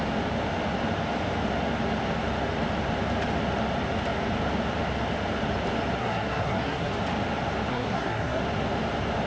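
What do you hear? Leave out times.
Isuzu Turquoise midibus's diesel engine idling steadily with the bus standing still, a constant low drone with a steady hum on top.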